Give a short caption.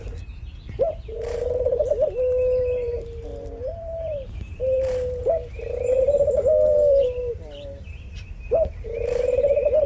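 White domestic doves cooing.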